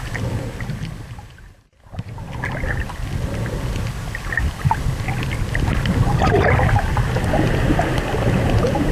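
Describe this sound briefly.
Muffled underwater water noise picked up through a point-and-shoot camera sealed in a soft plastic underwater bag: a steady low rumble and slosh with many scattered short clicks and crackles.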